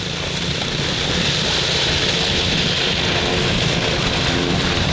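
Quad ATV engine running steadily as it drives across snow-covered lake ice, with a steady rushing hiss over it. It grows louder over the first couple of seconds.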